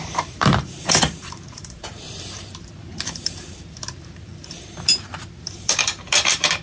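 Metal clicks and clinks from a Poulan Super 31 chainsaw's bar, chain and bar nut being handled and fitted onto the saw. There are two sharp clicks about half a second in, then a quick run of small clicks near the end.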